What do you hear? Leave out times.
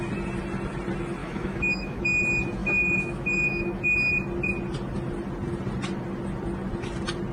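Cordless automatic hair curler beeping.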